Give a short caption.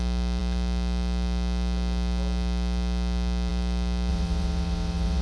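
Steady 60 Hz mains hum with a stack of its overtones, electrical noise induced into the recording by powering the camera from its AC adapter: a ground problem.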